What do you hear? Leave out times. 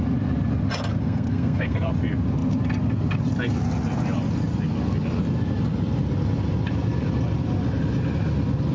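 Steady low rumble of vehicle engines running nearby.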